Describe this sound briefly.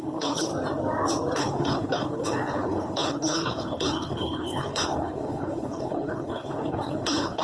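Knife chopping a bunch of fresh coriander against a hard surface: sharp, irregular taps.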